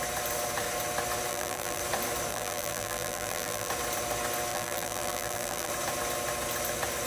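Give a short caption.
Electric stand mixer running steadily while beating chocolate cake batter, a motor hum with a whir.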